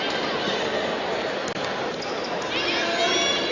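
A basketball being dribbled on a hardwood court over steady arena crowd noise, with a few high squeaks near the end.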